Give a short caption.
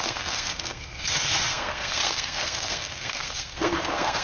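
Compressed powder blocks crunching and crumbling as they are crushed, in a run of crackly crunches.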